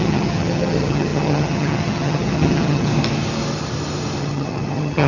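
R160B subway train at a station platform: a steady low rumble and hum, with a brief sharp knock about four and a half seconds in.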